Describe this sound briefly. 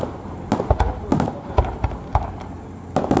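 Aerial firework shells bursting in a rapid, irregular string of sharp bangs.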